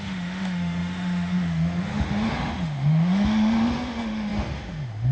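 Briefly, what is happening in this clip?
Off-road 4x4's engine revving under load, its pitch rising and falling.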